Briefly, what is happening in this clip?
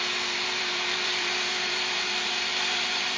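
A few clicks and knocks from handling a Work Sharp electric belt sharpener.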